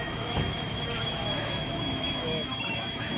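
Fire apparatus running at a fire scene: a steady engine rumble with a thin, steady high whine. Faint voices can be heard in the distance.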